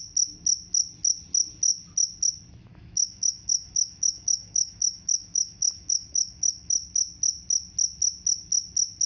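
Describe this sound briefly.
Male two-spotted field cricket (jangkrik kalung) chirping by rubbing its raised wings together.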